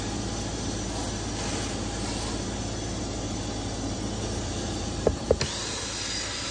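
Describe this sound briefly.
Steady mechanical hum with hiss while cleaning foam is sprayed onto a cloth car seat.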